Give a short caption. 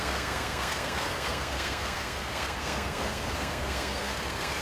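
Steady harbour ambience: wind buffeting the microphone over a low rumble and the wash of water, with no distinct events.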